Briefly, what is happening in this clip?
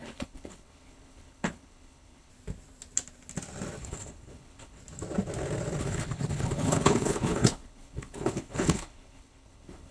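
Cardboard shipping box being opened by hand: packing tape slit and pulled, and cardboard flaps scraping and knocking, in irregular bursts of scratching, tearing and rustling.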